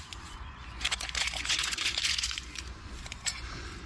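Instant coffee sachets being opened and emptied into stainless steel camp cups: a crinkling, crackling patch of packet and pouring powder starting about a second in and lasting over a second.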